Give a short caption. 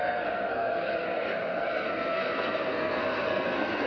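Boeing 747-8 freighter's four GEnx turbofan engines on final approach, passing close by: a loud jet whine over a rumble.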